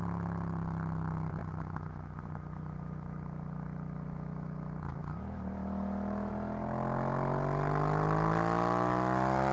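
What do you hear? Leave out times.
Yamaha MT-07's parallel-twin engine through an Arrow full exhaust system, pulling hard under acceleration. Its pitch climbs and drops back several times as the rider shifts up through the gears.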